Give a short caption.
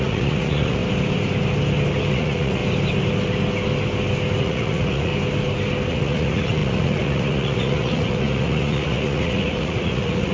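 Steady machinery hum in a broiler house, with a continuous chorus of high cheeping from a flock of three-week-old broiler chicks.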